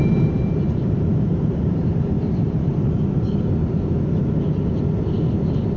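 Steady low rumble of a moving vehicle, even and unchanging.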